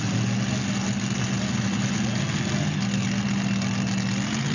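Multi-engine modified pulling tractor's engines idling together, a loud steady running note with no revving.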